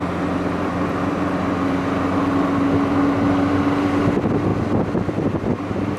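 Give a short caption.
A car driving along a road: a steady engine hum over road noise.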